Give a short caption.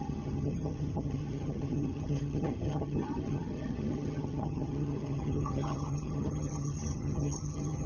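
Train wheels clattering and rumbling over the rails, heard from the doorway of a moving passenger train.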